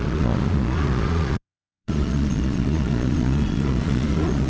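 Motorcycle engines running in a loud, steady low rumble, cut off by a brief dropout to silence about one and a half seconds in before the rumble resumes.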